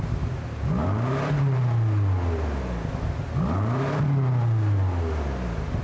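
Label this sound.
car engine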